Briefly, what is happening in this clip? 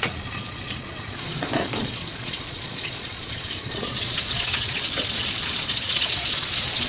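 Pork pieces sizzling as they fry in oil in a wok.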